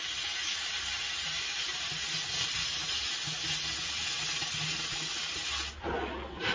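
Oxy-fuel cutting torch hissing steadily as it cuts through steel pipe; the hiss starts just after the start and cuts off abruptly about two-thirds of the way through. After that only a low rumble and a few light knocks remain.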